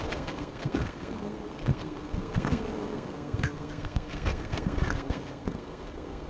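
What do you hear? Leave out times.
Honeybees buzzing at a hive entrance, single bees flying close past the microphone with wavering buzzes.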